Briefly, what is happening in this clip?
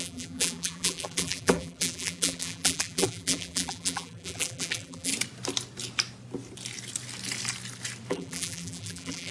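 Hands squeezing and pressing slime.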